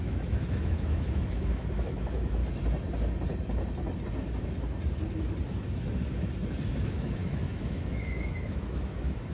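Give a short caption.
Mixed freight train cars rolling past.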